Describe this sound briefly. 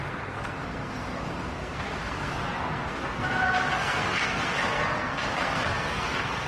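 Ice hockey rink ambience during play: a steady hall rumble with skates scraping the ice and occasional clicks of sticks and puck.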